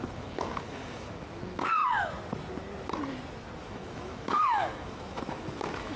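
Tennis rally: the ball is struck by rackets about every one and a quarter seconds, five sharp hits in all. With every other hit, one player gives a loud shriek that falls in pitch, about two seconds in and again about four and a half seconds in.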